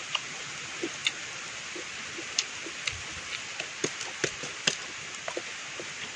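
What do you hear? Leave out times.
A person eating ripe mango.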